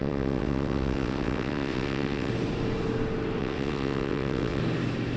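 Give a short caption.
Case IH Quadtrac 540 tracked tractor's diesel engine running steadily under load as it pulls a seven-shank subsoiler.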